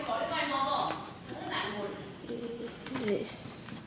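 A person's voice, indistinct and unclear in words, with light rustling of the paper plane as it is handled.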